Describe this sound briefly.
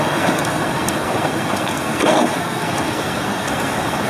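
Marinated chicken skewers sizzling over hot charcoal: a steady hiss with scattered small crackles.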